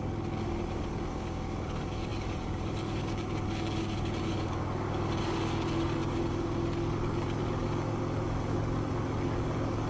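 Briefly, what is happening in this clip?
Harley-Davidson Road King's V-twin engine running steadily at highway speed.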